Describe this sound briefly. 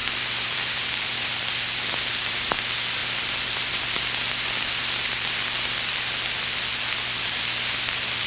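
Steady hiss and low hum of an old film soundtrack.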